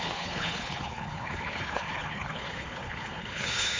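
Car cabin noise while driving: a steady low engine and road rumble, with a brief hissing swish near the end.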